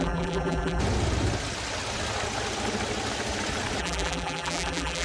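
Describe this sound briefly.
A Mercedes 12.8-litre inline-six diesel in a Sterling L9500 dump truck, idling steadily with a low rumble.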